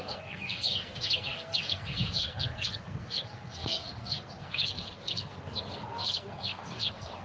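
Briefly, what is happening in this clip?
Small birds chirping.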